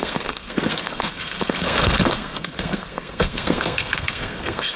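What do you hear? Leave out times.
Footsteps crunching and rustling through deep dry fallen leaves and twigs, irregular steps on a steep uphill scramble.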